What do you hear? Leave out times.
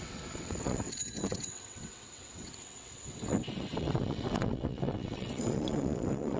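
Wind buffeting the camera microphone on a moving bicycle.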